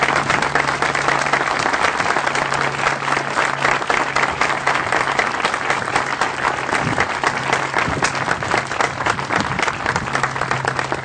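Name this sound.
applause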